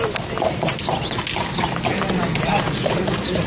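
Horse walking on a dirt street, its hooves clopping in an uneven run of steps, several a second.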